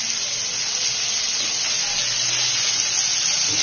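Chopped capsicum, tomato and onion sizzling steadily in a wok as vinegar is poured in.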